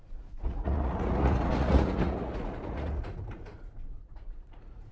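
Manual overhead garage door pulled open by hand, rolling up its tracks with a loud rumble for about three seconds, then fading into a few light clicks and knocks.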